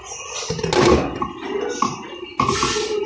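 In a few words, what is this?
pot lid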